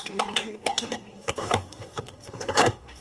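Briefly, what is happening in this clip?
Hard plastic clattering and sharp knocks as the blade assembly, bowl and lid of a small electric food chopper are handled and fitted onto its base.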